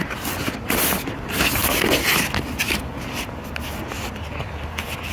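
Small cardboard boxes being handled: light rustles and clicks, with one sharp knock about two seconds in.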